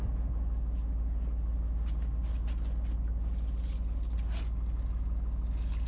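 Fishing boat's engine running steadily, a loud deep rumble, with a few light knocks on deck.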